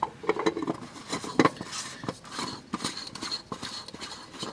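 Black plastic oil filter cap, with its cartridge element, being fitted into the filter housing of a VW Atlas V6 and started by hand. It gives irregular small clicks and short scrapes of plastic on plastic and metal.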